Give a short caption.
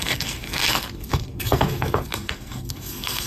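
Small clear plastic jewelry bag crinkling and rustling in the hands as it is opened and a bracelet and its paper tag are taken out: irregular crinkling with a few louder bursts.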